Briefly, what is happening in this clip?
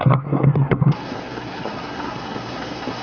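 Water gushing from a bucket onto wet riverbank gravel as amago are poured out for release.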